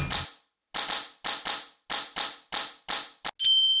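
Typewriter keys clacking one strike at a time, about a dozen sharp clicks at an uneven pace, followed by a bell ding near the end.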